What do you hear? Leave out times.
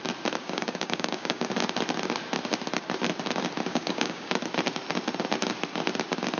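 Fireworks display going off without pause: a dense, unbroken rapid crackling and popping of many shells and crackle effects bursting at once.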